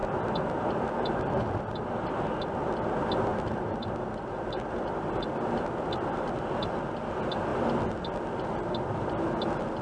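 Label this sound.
turn signal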